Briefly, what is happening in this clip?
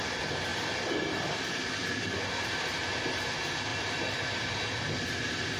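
Train running along the line, heard from its front end: a steady rumble of wheels on rail with a constant high whine and a few light knocks.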